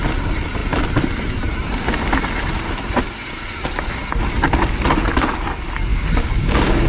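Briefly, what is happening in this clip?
Mountain bike descending a root-covered trail: a steady rumble of wind on the microphone and tyres on dirt, broken by frequent knocks and rattles from the bike as the wheels strike roots and small drops.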